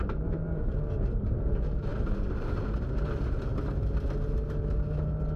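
Subaru rally car's turbocharged flat-four engine running hard under load, heard from inside the cabin, its pitch holding and then shifting with throttle and gear changes over a steady roar of tyres on gravel, with a few sharp ticks.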